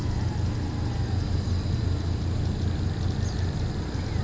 Soundscapes > Other
Chorus of Cicadas and loud motorboat. I recorded this file at about 5:25AM, from the terrace of a house located at Santa Monica Heights, which is a costal residential area near Calapan city (oriental Mindoro, Philippines). However, this dawn recording has been quite unusual. Even if there was some down chorus from local birds, please pay attention to the strange atmosphere created by the cicadas starting to sing while the noise of a very loud motorboat (fast ferry) increases gradually ! At #2:51, the bell of the nearby church started ringing, adding even more flavour to this recording. Recorded in August 2025 with a Zoom H6essential (built-in XY microphones). Fade in/out applied in Audacity.